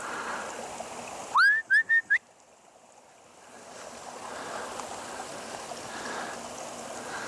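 Shallow woodland stream running steadily over stones. About one and a half seconds in, a loud human whistle, one rising note followed by three short notes, cuts across it; the water sound dips for a second or so afterwards and builds back.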